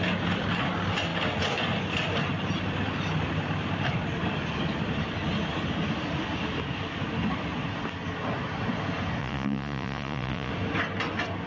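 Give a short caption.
Hitachi hydraulic excavators working, their diesel engines running steadily under load while earth is dug and loaded into a dump truck.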